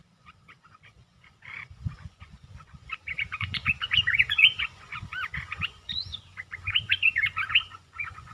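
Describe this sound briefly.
Olive-winged bulbul singing in bursts of quick, bubbly chattering phrases.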